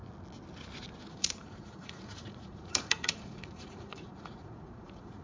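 Gloved hands pressing an oxygen sensor's wiring lead into plastic retaining clips under a car: small sharp clicks and rustles, one click about a second in and a quick run of three near the middle.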